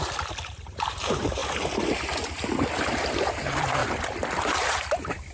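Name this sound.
water splashing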